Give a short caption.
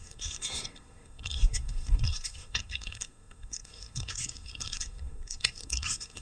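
Fidget Cube's little wheel being rolled by hand close to the microphone: a faint, continuous stream of fine rapid clicks and scratches.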